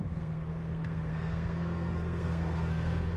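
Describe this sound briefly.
Komatsu D61PX crawler dozer's six-cylinder diesel engine running steadily under load as the machine works a topsoil heap, a low steady drone.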